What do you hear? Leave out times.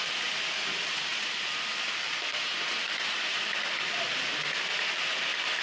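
Model trains, including a Frecciarossa model, running on a model railway layout: a steady whirring hiss of motors and wheels on the track.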